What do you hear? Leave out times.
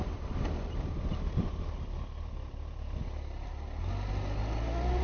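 Kawasaki ZX-14 sport bike's inline-four engine under way.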